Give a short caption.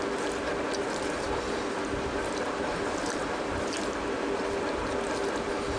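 Fingers kneading rice and curry gravy on a steel plate: soft, wet squishing with scattered faint clicks. A steady low hum runs underneath.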